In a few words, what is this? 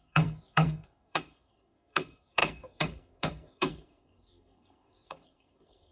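hand tool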